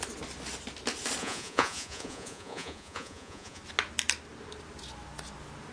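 Sheet of origami paper rustling and crinkling as fingers fold and crease it, with a few sharp crackles about four seconds in.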